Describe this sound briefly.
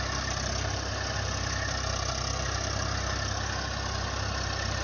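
Eicher 333 tractor's three-cylinder diesel engine running steadily under load while pulling a fully loaded trolley.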